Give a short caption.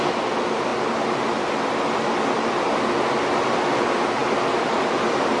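Steady rushing air with a low hum from a stationary 800 series Shinkansen's air conditioning and onboard equipment, the train standing idle before departure.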